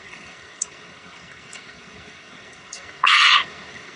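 A person drinking quietly from a metal mug: near silence with a faint click about a second in, then one short, loud breath of air just after three seconds in.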